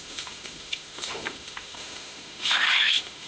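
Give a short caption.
Grilled meat chunks being pushed off metal skewers with a knife: repeated short scraping bursts of metal on metal at irregular intervals, with the meat sliding down onto lavash.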